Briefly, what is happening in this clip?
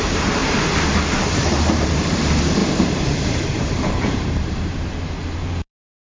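Passenger coaches of an intercity through train rolling past at speed: a steady rumble of wheels and bogies with a clickety-clack over the rail joints. It eases slightly as the last coach goes by.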